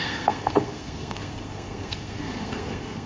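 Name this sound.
clicks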